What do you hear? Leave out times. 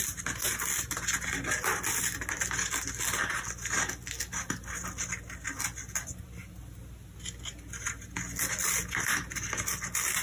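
Congo African grey parrot tearing and chewing a cardboard toilet-paper tube with its beak.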